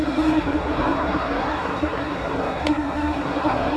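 Jet engines of a CC-150 Polaris, a military Airbus A310, running as it rolls along the runway after landing: a steady distant rush with a low steady hum. A single sharp click about three seconds in.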